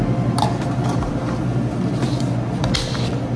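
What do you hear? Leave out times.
Paper ice cream cups and a clear plastic dome lid being handled and set down on a counter: a few light clicks and knocks over a steady low machine hum.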